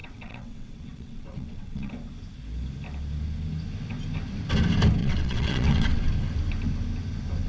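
Snowplow vehicle driving through snow, heard from a hood-mounted camera: a steady low rumble of engine and running gear, with a few light knocks near the start and a louder rushing surge about four and a half seconds in.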